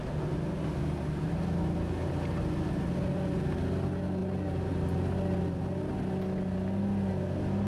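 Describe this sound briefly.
Jeep engine running steadily at low speed while the vehicle crawls along an off-road trail, heard from on board.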